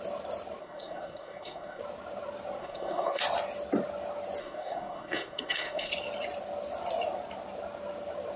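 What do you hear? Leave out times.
Irregular small clicks, snips and handling noises of hand work at a workbench, over a faint steady hum.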